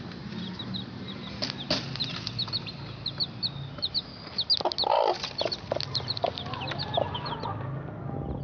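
Bangkok gamefowl chicks peeping rapidly and continuously, short high chirps one after another, while their mother hen clucks; about four and a half seconds in comes one louder, lower hen call. The peeping fades out near the end.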